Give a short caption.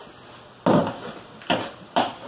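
A hand utensil knocking and scraping against a glass mixing bowl while thick molasses cake batter is stirred: a faint tap early.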